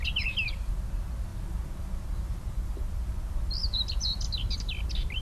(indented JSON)
{
  "title": "Courcelles, Belgique - On the fields during summer",
  "date": "2018-06-03 13:30:00",
  "description": "Eurasian Blackcap singing into a thicket, Dunnock and Yellowhammer singing into the fields.",
  "latitude": "50.49",
  "longitude": "4.35",
  "altitude": "160",
  "timezone": "Europe/Brussels"
}